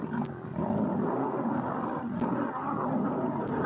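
Lions growling and snarling in overlapping, near-continuous bursts as a male lion fights with lionesses, dipping briefly just before a second in.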